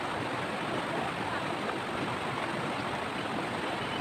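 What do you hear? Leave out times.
River water rushing steadily over and between rocks in a shallow, boulder-filled stretch.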